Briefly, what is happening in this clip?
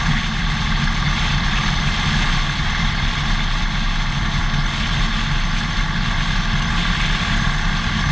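Harley-Davidson Dyna Fat Bob's air-cooled V-twin engine running steadily at freeway cruising speed, heard from a camera mounted on the bike.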